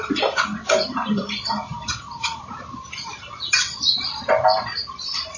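Pointed steel trowel scraping and tapping on wet cement mortar as it is spread and smoothed over an old concrete floor: a string of irregular short scrapes and clicks, with a sharper knock about three and a half seconds in.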